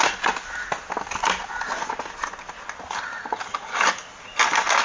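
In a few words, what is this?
plastic packaging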